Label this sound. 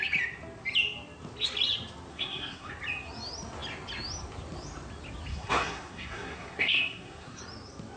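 bulbul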